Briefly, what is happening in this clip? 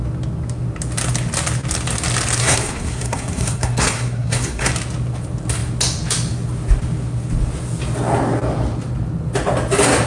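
Irregular sharp clicks, taps and crinkles from handling a plastic zipper bag of homemade bread and working on a cutting board, over a steady low hum.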